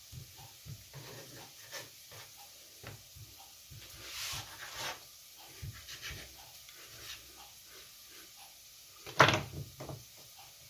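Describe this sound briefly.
A small kitchen knife and fingers working fresh sausage meat on a wooden cutting board: soft, scattered clicks and taps of the blade and hands on the board. Late on comes one sharp clack, the loudest sound, as the knife is laid down on the board.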